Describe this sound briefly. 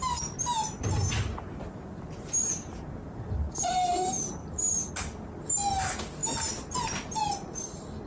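Shiba Inu whining behind a pet gate: a dozen or so short, high, squeaky whines, the dog excited and eager to greet visitors it can't reach.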